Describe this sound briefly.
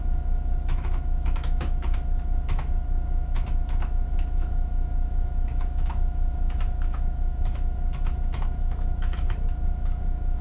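Irregular keystrokes of someone typing on a computer keyboard, over a steady hum with a thin constant whine.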